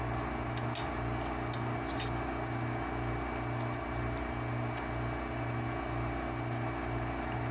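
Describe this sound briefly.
Scattered sharp clicks and ticks of a metal blade tip scraping at the power-line traces on an LCD panel's control board, cutting them.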